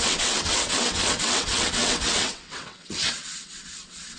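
Sanding block with sandpaper rubbed back and forth by hand over the primed front edge of a truck door, about four strokes a second: block sanding the primer over a repaired area. The strokes stop about halfway through, followed by one short rub a little later.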